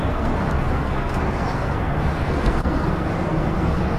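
Steady low rumble of distant traffic, with a few faint short bird chirps over it.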